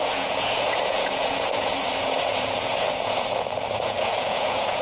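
Two-way radio static: a steady hiss with scattered crackles, as of an open channel with no voice on it, ending in a sharp click.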